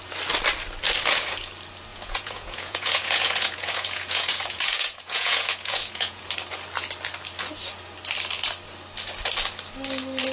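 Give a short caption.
A cat licking a soft lickable treat paste off a small plate: wet tongue clicks and smacks in quick, irregular runs.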